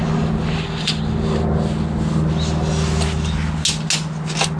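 A steady low mechanical hum runs in the background while a steel tape measure and rubber drive belt are handled, giving a sharp click about a second in and two quick clicks close together near the end.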